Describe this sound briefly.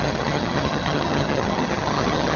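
Empty open-top hopper cars of a short-line freight train rolling past close by, a steady loud rolling noise with the wheels clicking over rail joints.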